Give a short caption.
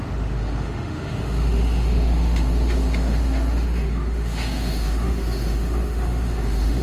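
Heavy diesel construction machinery running.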